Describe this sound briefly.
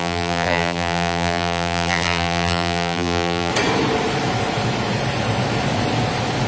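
Workshop machinery sounds.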